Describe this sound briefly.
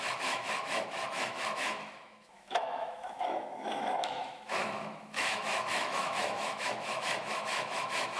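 Japanese Ryoba pull saw making a 45-degree cut through a small wooden workpiece.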